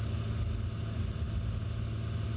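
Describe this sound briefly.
Cessna 172's single piston engine and propeller running steadily in flight, heard from inside the cockpit as a loud, even low drone that does not change.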